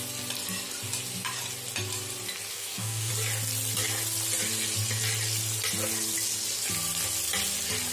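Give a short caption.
Chopped onions dropped into hot oil in a steel kadai.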